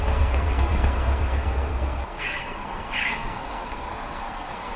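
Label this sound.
bird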